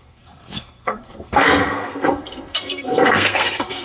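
Steel hook rods of clamp-on tractor duals clanking and rattling against the steel wheel rim as they are fitted, with a sharp clank about one and a half seconds in.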